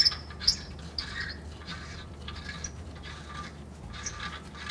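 Short, soft squeaky rubs about every half second as a gloved hand spins a loosened catalytic converter flange bolt out of its threads by hand.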